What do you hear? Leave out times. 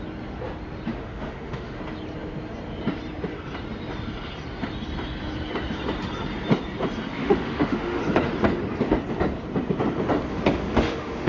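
R68 subway train running into the station and along the platform.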